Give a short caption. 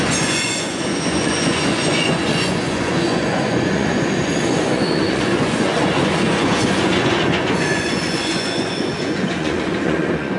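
Freight train of tank cars rolling past close by: a steady rumble of steel wheels on rail, with high wheel squeal coming and going.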